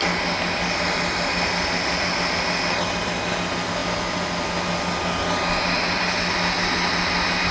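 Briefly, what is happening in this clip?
A standing black MRCE Dispolok electric locomotive running its cooling blowers and electrics: a steady whirring hum with constant whining tones.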